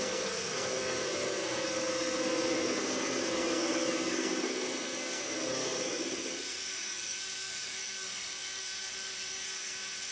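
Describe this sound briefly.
Side-and-face milling cutter facing a sand-cast aluminium part, a wavering, pitched cutting sound over a steady hiss of air and mist coolant.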